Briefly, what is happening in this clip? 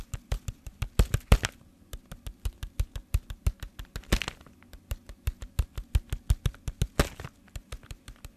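Fast rhythmic tapping for ASMR on hard objects.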